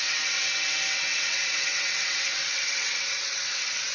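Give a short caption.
Handheld electric angle grinder running steadily, its disc cutting grooves into an aluminium composite panel for folding. A constant high grinding hiss.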